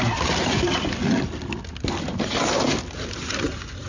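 Plastic bags and wrappers in a dumpster rustling and crinkling as the trash is rummaged through, in irregular bursts, loudest near the start and again about two and a half seconds in.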